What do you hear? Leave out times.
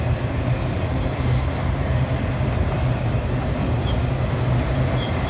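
Autorack freight cars of a slow-moving train rolling past on the rails.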